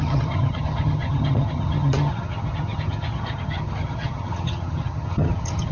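Shiba inu panting steadily with his mouth open, the dog's relaxed, smiling pant. A single loud thump about five seconds in.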